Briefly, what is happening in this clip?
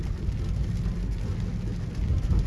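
A car driving in rain, heard from inside the cabin: a steady low rumble of road and engine under a hiss of rain and wet tyres.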